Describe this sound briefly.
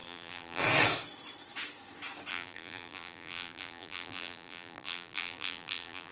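Young budgerigars chattering in many short, quick chirps.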